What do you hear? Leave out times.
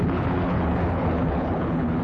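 Aircraft engines drone steadily under rough, rumbling noise, as on a wartime newsreel sound track.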